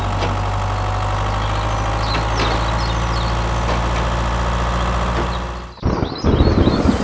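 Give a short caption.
A tractor engine running at a steady low idle.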